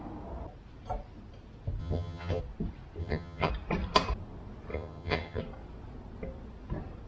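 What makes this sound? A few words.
metal clicks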